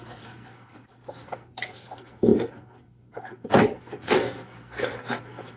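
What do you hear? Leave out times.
Stiff lampshade panel and its wire ring being handled.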